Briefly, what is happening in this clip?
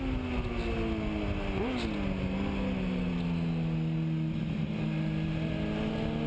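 Kawasaki Z1000's inline-four engine heard onboard at racing speed. Its note climbs under acceleration, drops under braking into corners, and jumps in quick steps at the gear changes. Heavy wind rush runs underneath.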